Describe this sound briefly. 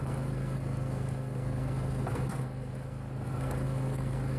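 John Deere X540 lawn tractor's V-twin engine running steadily under load while it plows snow.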